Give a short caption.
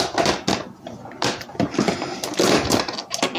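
Irregular plastic clicks, taps and knocks of a Ninja blender's jar and lid being handled and pushed onto the base as someone tries to get them to lock in place; the blender is not running.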